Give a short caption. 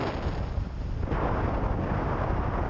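Wind rushing over the microphone of a camera mounted on a moving motorcycle, loud and steady over a low drone from the engine and tyres.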